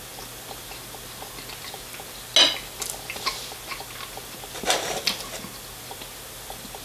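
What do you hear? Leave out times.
Eating sounds: faint chewing and small clicks.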